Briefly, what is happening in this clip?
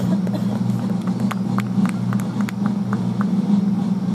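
Steady low motor hum.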